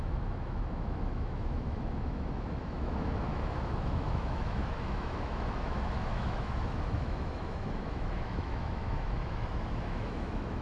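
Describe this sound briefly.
Car driving along a road.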